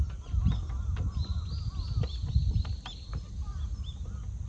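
Birds calling from the trees around the green: many short arching chirps, thickest in a quick run through the middle, over a low fluctuating rumble.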